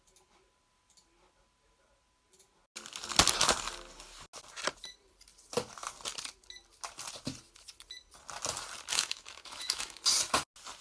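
Crinkling and rustling of plastic handled close to the microphone, in loud irregular bursts that start about two and a half seconds in.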